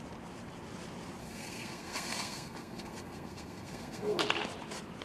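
A baseball bat hitting a pitched ball once in batting practice: a single sharp crack a little over four seconds in, with a brief ring after it.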